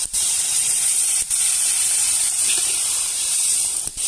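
Chicken curry in an iron kadai hissing and sizzling steadily as hot water is poured into the hot oil and stirred.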